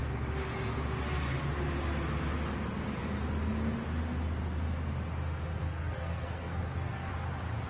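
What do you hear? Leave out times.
Steady low motor rumble with a held hum, like vehicle traffic, with a few faint short high ticks scattered through it.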